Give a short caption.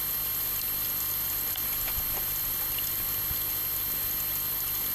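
Muffled underwater ambience picked up by an action camera in a waterproof housing: a steady low hum and even hiss.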